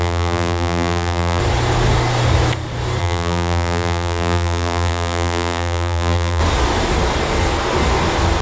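Hand-held hair dryer blowing steadily on its cool setting with the nozzle off, with a brief dip in the air noise about three seconds in.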